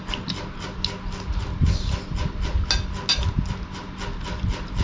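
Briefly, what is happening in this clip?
Eating sounds at close range: chewing and spoons scraping and clicking on plates of rice, many small crackles over a steady low hum.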